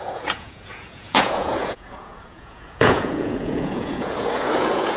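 Skateboard tricks: a light click, then a sharp wooden clack of a skateboard landing. About three seconds in, another hard landing, followed by the hard wheels rolling on asphalt, growing louder.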